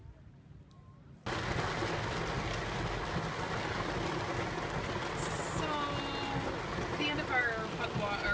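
Heavy rain on a moving car, heard from inside the cabin: a loud, steady rush of rain and road noise that starts abruptly about one and a half seconds in.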